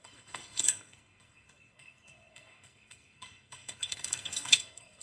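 Hands rummaging in a sack: scattered light clinks and rustles. There is a sharp click about a second in, a quiet stretch, then a busier run of clinks near the end.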